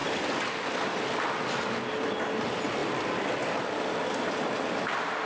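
Core veneer composer machine running: a steady mechanical clatter from its chain conveyors and jointing mechanism, with irregular clacks and a couple of short hisses.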